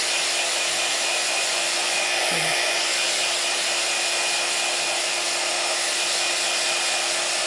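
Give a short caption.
Handheld iTeraCare terahertz wand running, its built-in fan giving a steady, hair-dryer-like whir with a constant hum and a faint high whine.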